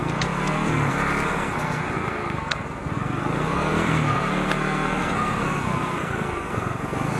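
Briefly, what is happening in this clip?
Alpha moped's single-cylinder engine warming up from cold on the choke.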